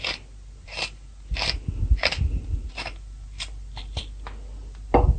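Pepper mill grinding black peppercorns: a faint run of short crunches, about one and a half a second, one per twist. A louder knock comes near the end.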